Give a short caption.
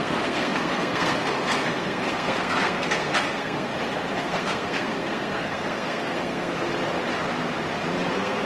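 Freight train of sliding-wall covered wagons and flat wagons rolling by.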